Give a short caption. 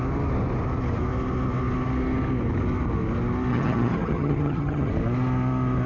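Polaris Switchback Assault 850 snowmobile's two-stroke twin engine revving up and down while riding.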